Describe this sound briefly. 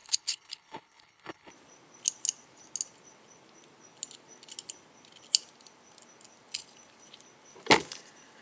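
Small steel parts of a Remington .22 pump-action rifle's trigger group clicking and clinking as they are handled and fitted together.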